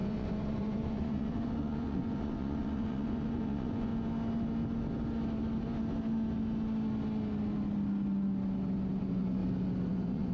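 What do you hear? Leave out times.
1995 Honda CBR900RR's inline-four engine running hard at a fairly steady pitch through a long corner, heard from on board the bike over constant wind noise.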